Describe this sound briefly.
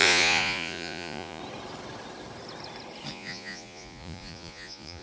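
A vehicle passing on the road.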